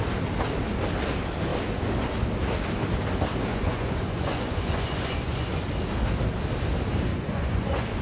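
Budd-built R32 subway cars rolling past on elevated track: a steady rumble with repeated clacks of the wheels over rail joints, and a faint high squeal around the middle.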